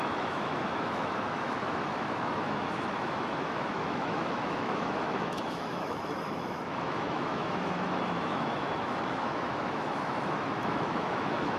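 Steady, dense city traffic noise, an even hum without distinct events.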